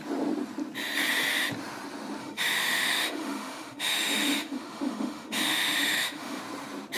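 A woman in labour breathing deeply through a handheld gas-and-air (nitrous oxide) mouthpiece: each inhalation draws a loud hissing rush through the valve, about six in a row roughly every second and a half, with quieter breathing out between them.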